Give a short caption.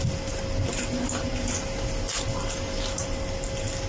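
Chewing and biting into a crispy flatbread sandwich close to the microphone.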